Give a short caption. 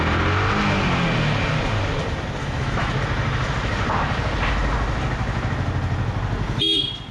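Yamaha R15's single-cylinder engine running as the bike rolls slowly.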